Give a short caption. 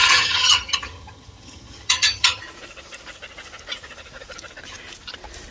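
Steel three-point quick hitch being latched and pinned onto tractor lift arms.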